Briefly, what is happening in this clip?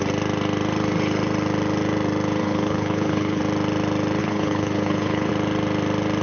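Mountfield 414 lawn mower's four-stroke petrol engine, primed and pull-started.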